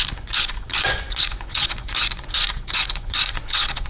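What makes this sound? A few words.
ratchet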